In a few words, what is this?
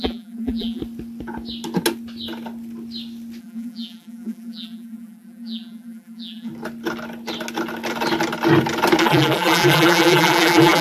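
sewing machine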